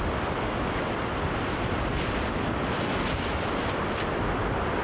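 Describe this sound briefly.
Wind buffeting the microphone, a steady loud rush, with surf breaking behind it.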